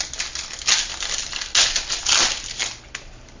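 Foil wrapper of a trading-card pack crinkling as hands tear it open and work the cards out, with a sharper crackle about one and a half seconds in.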